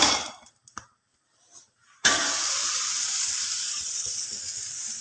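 Makki ki roti (maize-flour flatbread) sizzling in ghee on a hot tawa: a steady high hiss that starts abruptly about two seconds in, after a brief hiss and a click and a near-quiet gap.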